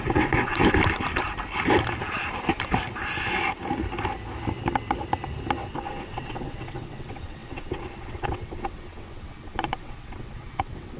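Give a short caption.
Wind noise from the airflow of paraglider flight buffeting an action camera's microphone: a steady rumble, with many scattered clicks and scrapes from the camera mount and harness.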